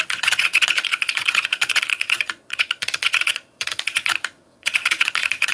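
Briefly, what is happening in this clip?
Fast, continuous typing on a CFTKB Discipline 65% mechanical keyboard with tactile "Shaving Cream" switches (orange Razer tactile stems in cream housings) and ePBT keycaps.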